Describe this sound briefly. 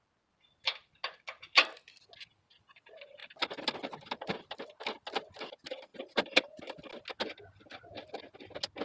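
Pliers clicking and scraping on a nylon-insert lock nut and the steel bracket as the nut is tightened.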